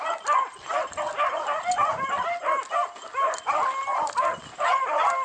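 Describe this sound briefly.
A pack of beagles baying together, many voices overlapping without a break: the hounds are in full cry, running a rabbit's scent trail.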